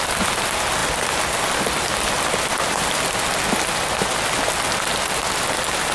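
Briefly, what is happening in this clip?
Steady rain falling: an even hiss with scattered sharper drop ticks throughout.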